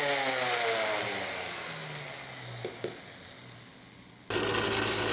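DeWalt random orbit palm sander switched off and spinning down, its motor pitch falling steadily over about four seconds until it fades, with a couple of light clicks near the end. About four and a half seconds in, a drill press spinning a flap sanding wheel cuts in with a steady running hum.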